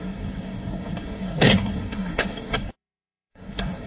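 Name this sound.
rain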